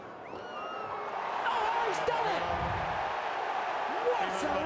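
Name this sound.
tennis crowd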